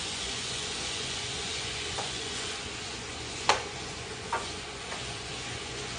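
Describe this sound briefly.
Diced chicken sizzling steadily in olive oil in a skillet.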